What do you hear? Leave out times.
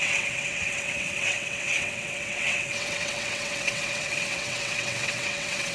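Diced chicken and onion frying in a pan with a steady sizzle, the spatula now and then clicking and scraping against the pan, over a steady hum.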